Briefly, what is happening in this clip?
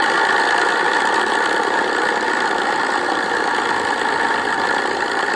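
A steady engine-like drone running evenly, with no change in pitch or loudness.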